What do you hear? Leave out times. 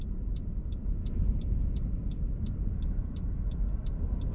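Strong gusty wind buffeting a parked car, heard from inside as a steady low rumble.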